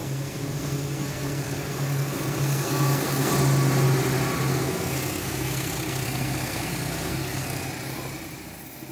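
The horn of a KAI CC206 diesel-electric locomotive ends just after the start, then its diesel engine drones steadily as it passes close by, loudest about three and a half seconds in. The engine fades near the end, leaving the rumble of the passenger coaches rolling past.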